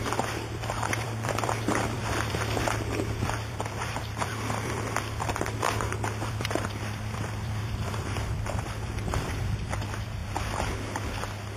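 Footsteps walking along a sandy trail strewn with dry leaves, irregular and close to the microphone, over a steady low hum.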